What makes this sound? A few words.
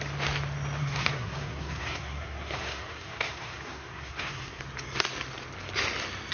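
footsteps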